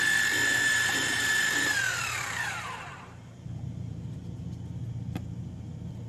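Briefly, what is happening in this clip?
Milling machine spindle running a face mill across a cast connecting-rod cap, trimming the big-end parting face.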